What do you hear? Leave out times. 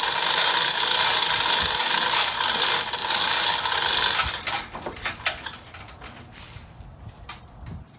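Hand-operated chain hoist being worked: the chain rattles through the hoist with ratchet-like clicking.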